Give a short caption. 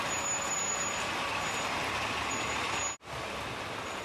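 Road traffic in heavy rain: vehicle engines running over a steady wash of rain and wet-road noise. It is broken by several abrupt cuts.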